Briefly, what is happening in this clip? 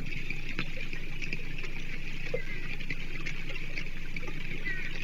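Steady outdoor hiss and low hum from the nest camera's microphone over open water.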